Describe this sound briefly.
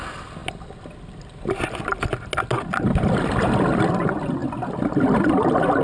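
Scuba diver breathing through a regulator underwater.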